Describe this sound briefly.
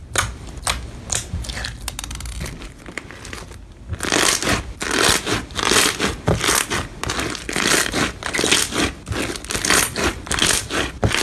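Hands poking and squeezing slime, giving dense runs of sticky crackling pops.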